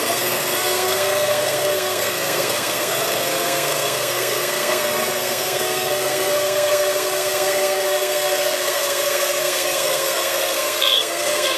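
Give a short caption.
Handheld power drill drilling out rivets in a steel vehicle chassis frame.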